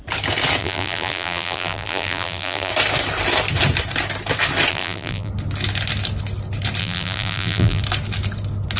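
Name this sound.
food packaging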